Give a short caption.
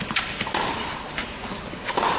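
Tennis rally.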